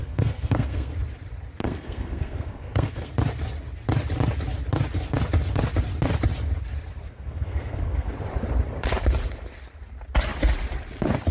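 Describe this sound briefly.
Daytime fireworks display: aerial shells and salutes bursting in a rapid, irregular string of sharp bangs.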